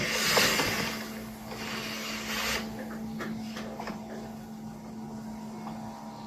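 Lance travel trailer's electric main awning extending: the awning motor hums steadily while the fabric and arms give rushing swishes, loudest about half a second in and again near two and a half seconds in, with a few light clicks.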